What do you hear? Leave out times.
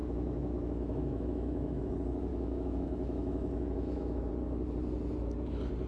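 Kawasaki ZX-6R inline-four sportbike engine running at a steady pitch under heavy wind rumble on a helmet-mounted microphone.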